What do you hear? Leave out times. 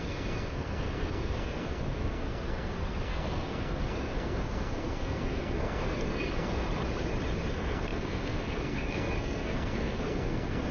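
Steady, loud rush of water pouring through a spillway and churning the river below it.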